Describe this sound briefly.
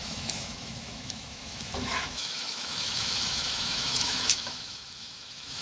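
Food frying with a steady sizzle.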